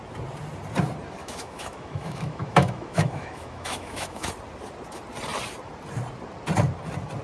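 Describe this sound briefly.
Portable sheet-metal camp wood stove being set up by hand: irregular metal knocks, clanks and rattles as its legs, door and stovepipe are handled.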